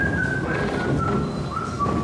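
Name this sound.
whistling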